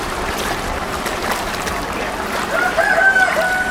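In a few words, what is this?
ambience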